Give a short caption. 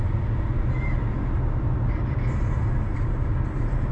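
Car driving in city traffic: steady low rumble of engine and road noise.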